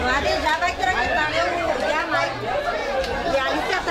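Several people chatting at once, close by, with overlapping voices.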